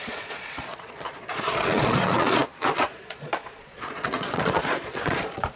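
Cardboard box and packing being handled and DVD cases lifted out. There is a stretch of rustling and scraping cardboard from about a second in, lasting about a second, then a few light clacks of the plastic cases.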